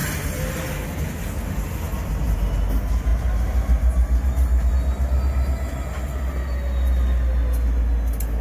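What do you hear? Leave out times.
Union Pacific freight train rolling past, with a steady low rumble and occasional sharp clicks.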